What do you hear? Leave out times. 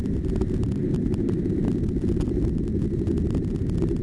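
Racing quad's 250-class engine heard from the rider's helmet, running hard with its pitch rising and falling as the throttle opens and closes through the turns.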